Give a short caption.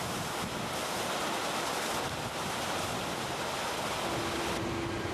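Airbus A330-300's Rolls-Royce Trent 700 turbofans: a steady rushing jet noise.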